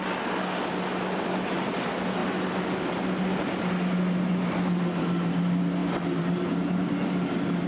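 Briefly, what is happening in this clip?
Outboard engines of a fast center-console boat running at speed.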